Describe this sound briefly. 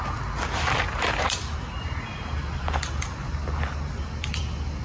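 Handling noise from drawing a North American Arms Mini revolver with a clip grip from a trouser pocket.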